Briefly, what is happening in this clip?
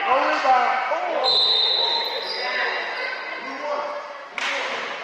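Sounds of an indoor basketball game in an echoing gym: players and spectators calling out, a basketball bouncing, and high squeaks of sneakers on the court.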